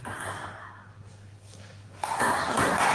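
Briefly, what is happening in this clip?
Table tennis rallies: the ball clicking back and forth off the bats and the table in quick runs of hits. People's voices come in between points.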